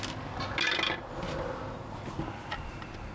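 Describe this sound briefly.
Scattered clicks and clacks of a corded drill's plastic clamshell housing and its metal internals knocking as the drill is pulled apart by hand, about ten separate knocks.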